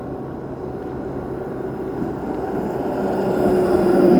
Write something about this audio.
Soundscapes > Urban
voice 8 18-11-2025 tram
Rattikka, Tram, TramInTampere